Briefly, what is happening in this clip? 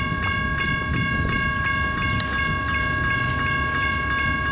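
Air horn of an approaching Union Pacific freight locomotive sounding two long blasts.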